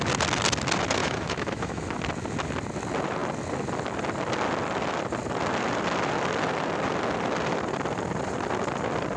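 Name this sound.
wind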